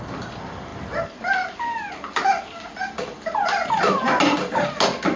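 Seven-week-old Havanese puppies yipping and whimpering in short, high, mostly falling cries, starting about a second in and turning into several overlapping voices in the second half.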